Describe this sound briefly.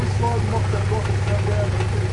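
Toyota Hilux Surf's engine running steadily at low revs, a constant low hum with no revving.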